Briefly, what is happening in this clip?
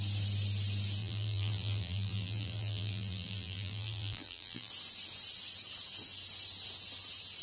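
A steady, high-pitched insect chorus buzzing without a break.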